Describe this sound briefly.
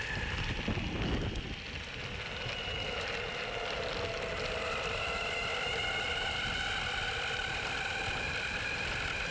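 Onsra Black Carve belt-drive electric skateboard under way.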